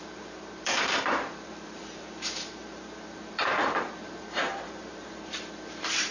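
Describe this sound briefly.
Metal burner caps and stove grates being set back onto a gas cooktop.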